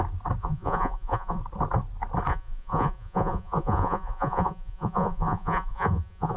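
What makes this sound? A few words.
water splashing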